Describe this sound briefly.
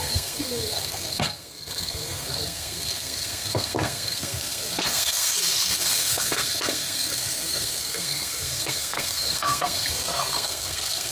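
Crickets chirping steadily in a high, evenly pulsing trill.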